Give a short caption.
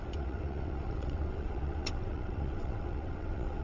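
Steady low rumble of a car heard from inside its cabin.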